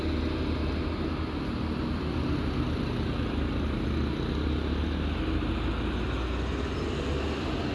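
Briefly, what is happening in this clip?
Diesel engines of light trucks passing close by, a steady low engine drone over road noise.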